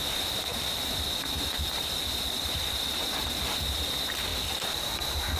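Insects singing in one steady, high-pitched, unbroken tone, with a few faint ticks.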